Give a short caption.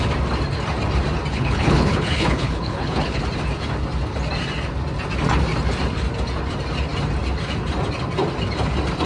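Hokuriku Juki Kogyo diesel locomotive running steadily on a narrow-gauge cane railway, with the rolling rattle of the train over the track and occasional knocks.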